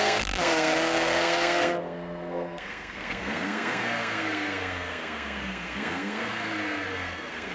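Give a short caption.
Mercedes-Benz GLC300 Coupe's 2.0-litre turbocharged four-cylinder through an iPE aftermarket exhaust in Sport mode.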